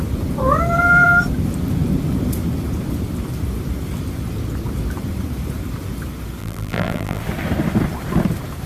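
Low rumbling thunder over steady rain, with a single cat meow about half a second in that rises in pitch and then holds. Near the end come two sharper, louder thunder crackles.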